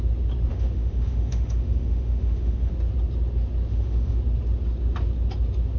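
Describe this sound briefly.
Steady low hum throughout, with scattered small clicks and taps of wiring harnesses and plastic connectors being handled and seated inside an opened LCD projector.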